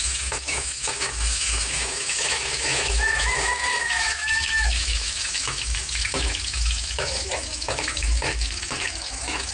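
Minced garlic sizzling in hot oil in a wok, stirred with a metal spatula that scrapes and clicks against the pan.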